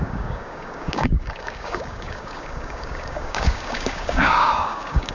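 Water splashing and lapping around a kayak while a hooked smallmouth bass is fought at the boat, with two sharp knocks, the louder about a second in.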